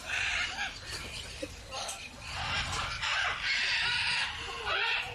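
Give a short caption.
Parrots squawking.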